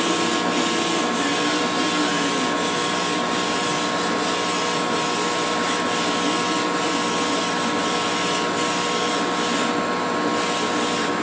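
CO2 laser cutter running a job: a steady machine whir from its exhaust fan, with several constant motor tones as the laser head travels over the wood.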